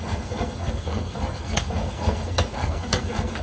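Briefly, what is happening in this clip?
Power hammer pounding a red-hot steel pickaxe head in rapid, repeated blows, over the steady low drone of the running machine.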